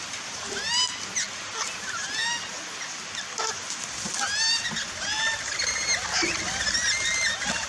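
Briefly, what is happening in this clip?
Several parrots calling over one another: a continuous run of short, shrill arched chirps and squawks.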